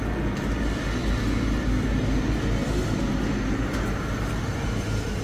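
Steady low rumble with a faint hum, the background noise of an underground car park, with no distinct event standing out.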